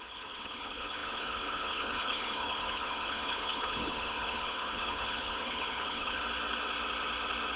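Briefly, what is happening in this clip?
Simulated diesel engine idling from the RC truck's Servonaut SMX sound module, a steady run through a small speaker with little bass.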